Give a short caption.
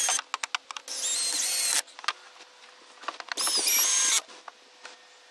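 Cordless drill driving screws into treated pine roof trusses in five separate runs.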